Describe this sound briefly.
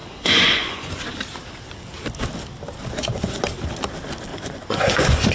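Hard clicks and knocks of plastic and metal soft-top frame parts being handled and fitted together over a cardboard box.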